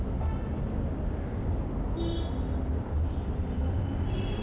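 Street traffic noise: a steady rumble of vehicles, with a brief high horn beep about two seconds in and another near the end.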